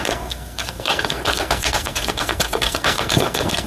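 A deck of tarot cards being shuffled by hand: a rapid run of crisp card flicks and clicks, with a short pause a little under a second in.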